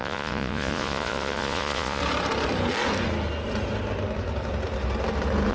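Monster truck engine running loud and revving, its pitch rising and falling, louder again near the end.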